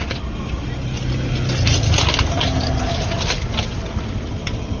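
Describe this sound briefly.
Hands handling a silica gel breather canister for a transformer as it is fitted.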